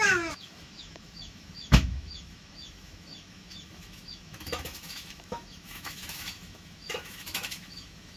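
Chicks peeping in short, high chirps about twice a second. A single sharp knock about one and a half seconds in is the loudest sound, and near the end a wooden pole scrapes softly over a dirt floor a few times.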